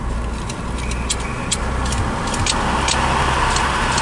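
Car interior sound as the car accelerates: a low engine hum with tyre and road noise that grows louder toward the end. A few sharp clicks come through, some in pairs.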